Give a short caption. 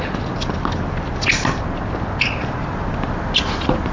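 Tennis rally play.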